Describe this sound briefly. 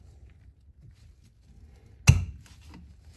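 Scattered sharp metal knocks and clinks as the brake ring of a Laycock D-type overdrive is pried off and its parts are handled in the housing.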